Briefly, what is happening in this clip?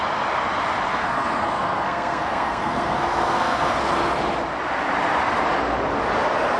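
Steady road traffic noise from lorries and cars passing on a motorway: mostly tyre noise with engine sound underneath.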